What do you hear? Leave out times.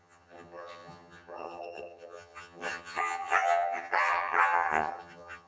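A dog whining and yipping in bursts.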